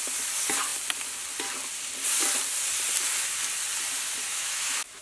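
Shredded lotus root and egg sizzling in a hot wok while a spatula stirs and scrapes against the pan, with short metallic clinks. The sizzle cuts off suddenly near the end.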